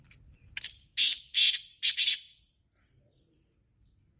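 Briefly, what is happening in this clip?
Male black francolin giving its loud territorial call.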